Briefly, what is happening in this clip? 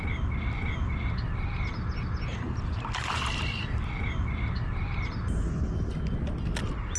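River water sloshing around a kayak.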